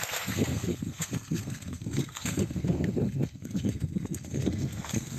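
Shallow muddy water splashing in quick, irregular slaps as a netful of live carp thrash in the mesh while the net is hauled in by hand.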